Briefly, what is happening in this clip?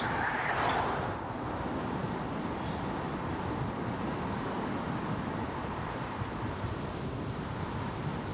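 Wind rushing over a GoPro's microphone on a moving bicycle, with road noise.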